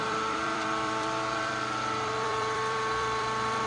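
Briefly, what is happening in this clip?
Sawdust pallet hot press machine running with a steady hum of several held tones, with no strokes or bangs.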